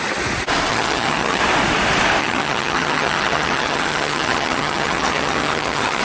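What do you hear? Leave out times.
Sea waves washing onto a rocky, pebbly shore, swelling and ebbing, with wind on the microphone.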